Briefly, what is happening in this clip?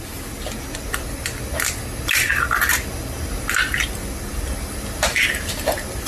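Kitchen handling sounds: scattered clicks and knocks of cookware and a wooden cutting board being handled.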